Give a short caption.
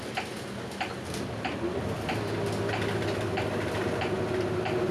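City bus diesel engine heard from inside the bus as it pulls away from a stop.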